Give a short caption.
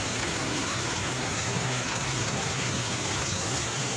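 Panesar TMC 800 tractor-driven mini combine harvester at work: the tractor engine and the harvester's threshing mechanism run steadily under load.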